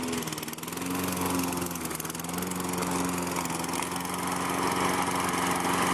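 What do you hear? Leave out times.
Gasoline walk-behind push mower engine running.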